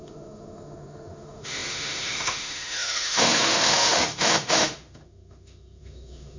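Cordless drill driving a screw to fasten the enclosure track to the post: it runs for about a second and a half, pauses briefly, then runs louder and ends with two short bursts as the screw seats.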